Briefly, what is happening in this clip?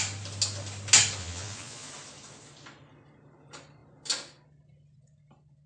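Metal cooking pots and lids being knocked and set down on a gas stove as they are moved between burners.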